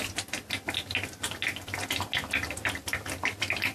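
Chicken fry masala sizzling in the pan: quick, irregular crackles and pops, several a second, as the oil and thick gravy fry on the heat.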